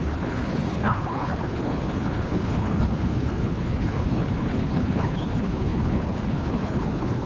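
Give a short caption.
Steady wash of surf breaking on the beach.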